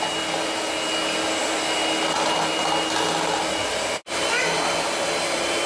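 Electric hand mixer running steadily, its beaters whisking eggs in a bowl. The whir cuts out briefly about three and a half seconds in, and a voice speaks over it near the end.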